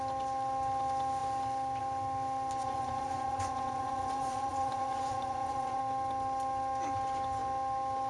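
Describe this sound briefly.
Montreal Tower tram (inclined funicular cabin) climbing: a steady whine of several pitches held constant over a low rumble.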